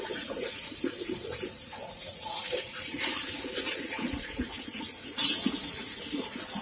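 Vegetables sizzling on a ceramic tile over a small wood fire, with a knife scraping and tapping on the tile and a few short, sharp hisses, the loudest about five seconds in.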